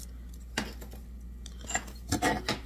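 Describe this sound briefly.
A small hammer tapping lightly on the rusted steel of old locking pliers (vise grips) to work penetrating oil into the seized parts and knock rust loose.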